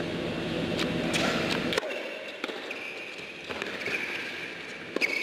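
Tennis ball struck back and forth by rackets in a doubles rally on an indoor hard court: about half a dozen sharp hits at irregular spacing, two of them in quick succession near the end. A thin high tone runs through the second half.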